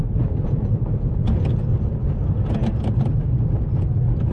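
Wooden scenic railway roller coaster train running along its track: a steady low rumble of the wheels, broken by sharp clattering knocks that come in a few clusters, the thickest about three seconds in.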